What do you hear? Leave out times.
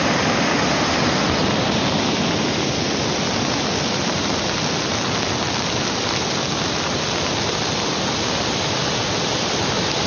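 Swollen river in flood after heavy rain, a steady, loud rush of fast, churning muddy water.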